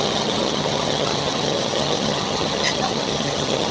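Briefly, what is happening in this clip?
Steady rushing of a fast mountain stream pouring over rocks and logs.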